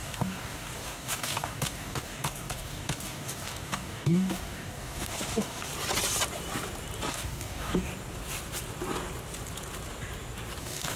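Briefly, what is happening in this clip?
Green bamboo tubes knocked against each other and set down on wet mud.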